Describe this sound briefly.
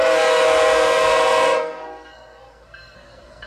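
Diesel locomotive air horn sounding a multi-note chord: two long blasts, two short toots.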